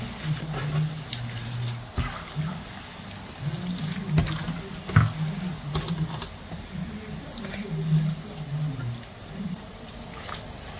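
Small anchovies deep-frying in bubbling oil, with a steady fine sizzle and crackle. A slotted spatula stirs and lifts the fish, giving sharp clicks and scrapes against the pan, the loudest about halfway through.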